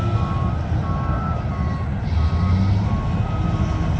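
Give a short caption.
Diesel engines of a Caterpillar excavator and a semi tractor running, with backup alarms beeping steadily at two alternating pitches as the excavator drives onto a lowboy trailer.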